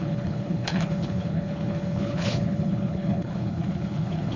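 Steady low hum of a workshop, with a fainter higher hum that stops about three and a half seconds in. A few light clicks and taps come from tools and the board being handled on the workbench, the sharpest just after the start.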